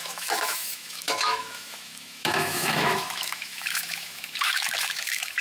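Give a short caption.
Raw beef ribs being rinsed by hand in a stainless steel bowl of water.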